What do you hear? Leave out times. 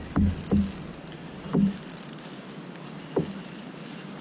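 A few sharp knocks and clicks of fishing tackle being handled in a kayak.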